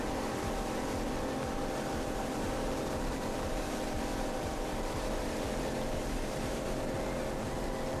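Motorboat engine running steadily at cruising speed, with water rushing and spraying along the hull.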